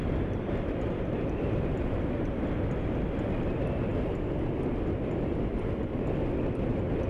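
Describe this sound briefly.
Hero Xtreme 160R motorcycle cruising steadily at speed: a loud, even rush of wind over the microphone mixed with engine and tyre noise.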